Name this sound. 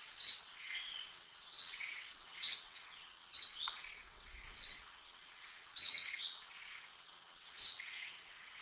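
bird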